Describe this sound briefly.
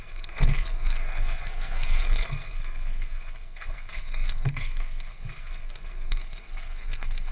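Downhill mountain bike descending a dirt and rock trail at speed: wind buffeting the microphone, a steady rush of tyre and riding noise, and a few sharp knocks as the bike hits bumps and rocks.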